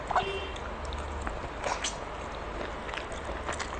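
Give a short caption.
Close-up eating sounds: fingers mixing rice and chicken curry on a steel plate with wet squishing, and chewing. A few short sharp clicks and smacks stand out above a steady background hiss.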